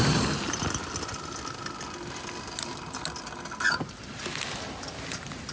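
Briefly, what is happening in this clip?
Canister gas stove (MSR Pocket Rocket 2) hissing steadily under a pot of boiling water.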